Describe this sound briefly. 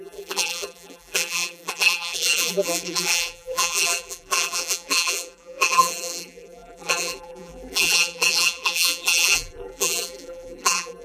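A metal spoon scraping and knocking against a pressure cooker and a metal kadhai as cooked grated carrot is spooned out of the cooker and stirred in the kadhai.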